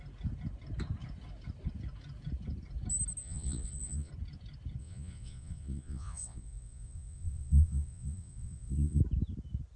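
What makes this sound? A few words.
wind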